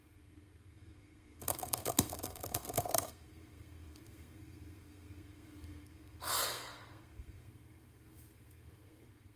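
A short run of quick typing clicks on a tablet's keyboard case, then, about six seconds in, one heavy breathy sigh.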